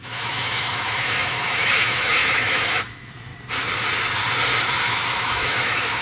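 Airbrush spraying metallic lacquer paint in two long bursts of steady hiss, with a short pause just past the halfway point.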